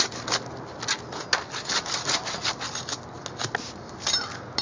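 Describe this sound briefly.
Steel flat bar prying up asphalt roof shingles: an irregular run of scraping and clicking as the bar is worked under shingles that have melted down onto the ones beneath.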